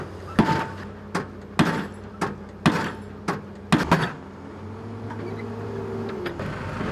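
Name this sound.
pile driver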